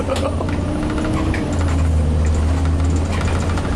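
Gillig transit bus under way, heard from inside: a steady low engine and drivetrain drone that grows louder from about two seconds in and eases near the end.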